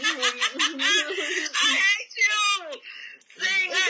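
A person laughing loudly, with a quick run of short laughs at the start, then more drawn-out laughing.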